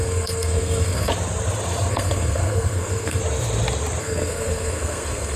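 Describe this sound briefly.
A few sharp clicks and knocks from a McCulloch Pro Mac 610 chainsaw being handled at its rear handle and trigger while the engine is off.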